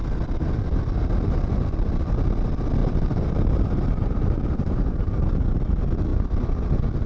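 Royal Enfield Meteor 350 motorcycle being ridden fast, its 349 cc single-cylinder engine running under a steady, heavy rush of wind on the microphone.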